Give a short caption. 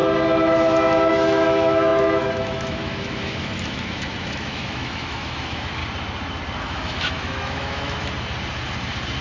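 Amtrak Auto Train's diesel locomotive horn sounding two long chord blasts and one short one, over the steady rumble of the approaching train.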